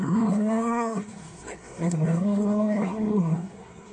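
Fighting bull bellowing twice: two long, low, steady calls, the second longer than the first. It is the threat call of a bull squaring up to a rival before a fight.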